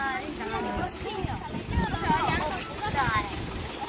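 People talking, the voices fairly quiet, over low irregular knocks and rumble.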